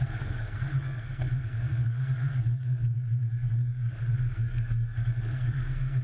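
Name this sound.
skiing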